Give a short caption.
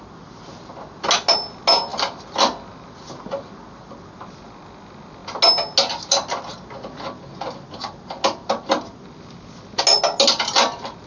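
Hand tool being worked on a metal fitting at a motorcycle's gearbox side.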